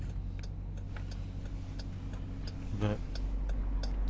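Car interior noise while driving: a steady low rumble of the engine and tyres on the road, heard from inside the cabin.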